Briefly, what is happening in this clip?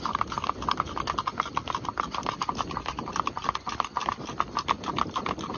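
A ridden horse's hooves clip-clopping on a paved road, a quick, steady run of hoofbeats that keeps going without a break.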